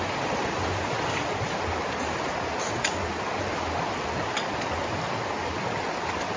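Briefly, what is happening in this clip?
Steady rushing of flowing water from a nearby stream, with a few sharp clicks standing out over it.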